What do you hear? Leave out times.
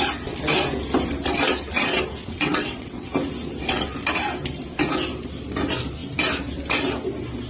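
Metal spoon stirring and scraping basmati rice round a black kadai as the rice fries in ghee.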